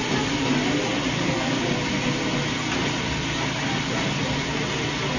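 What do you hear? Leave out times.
Electric blender running steadily, churning cooked potatoes with their cooking water into a thick soup base.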